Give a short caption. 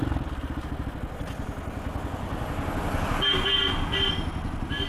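Motorcycle engine running steadily on the move.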